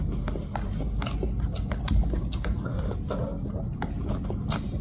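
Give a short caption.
A person eating instant noodles: chewing with many small wet mouth clicks, broken by a few louder slurps.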